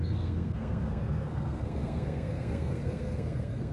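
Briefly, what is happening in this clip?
An engine running steadily at a low, even drone.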